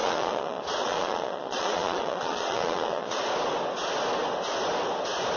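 A Polymer80 80%-lower pistol with a Gen 3 slide fires about eight shots in a steady string, a bit under a second apart. Each shot rings on in the reverberation of an indoor range. The gun cycles every round without a stoppage.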